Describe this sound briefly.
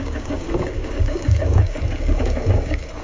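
Muffled underwater rumble and water rushing past a camera housing held by a moving spearfisher.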